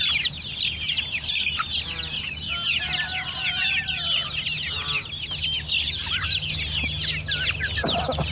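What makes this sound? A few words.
chickens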